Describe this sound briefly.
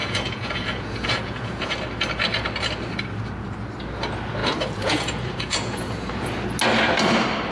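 Steel bolts, nuts and washers clinking and clanking against the heavy steel of a bulldozer's limb-riser mount as it is unbolted by hand. There are scattered light clicks and a few sharper metal clanks.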